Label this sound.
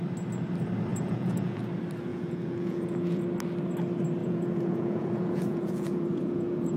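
machinery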